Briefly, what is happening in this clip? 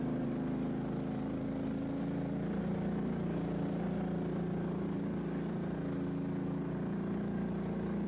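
Engine of a homemade karakat all-terrain vehicle running steadily, its pitch shifting a little now and then.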